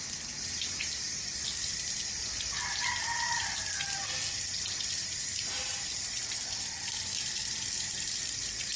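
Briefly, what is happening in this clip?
Water from a wall tap running steadily and splashing over a rooster's feet as they are washed by hand.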